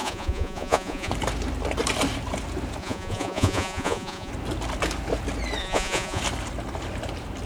Soundscapes > Urban
Venise small Boat Lapping water
Small waves create splashes against gondolas and some creaks / squeaks, on a shore of Venice near San Marco's Square, Venice, Venice, winter 2025 in the night. The evergoing shuttles make some low rumble in the background. AB omni stereo, recorded with 2 x EM272 Micbooster microphones & Tascam FR-AV2
lap, field-recording, close-range, venice, venezia, shore, venise, sea, boat, lapping, waves, splash, gondola, water